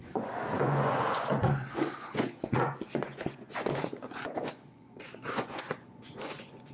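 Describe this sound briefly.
A small cardboard box being slit open with a knife and its flaps pulled open, a busy run of sharp knocks, scrapes and rustles of cardboard.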